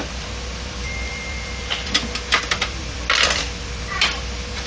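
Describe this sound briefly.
Irregular clicks, taps and clatter of an HP LaserJet 1010's casing panels and parts being handled and fitted back onto the printer.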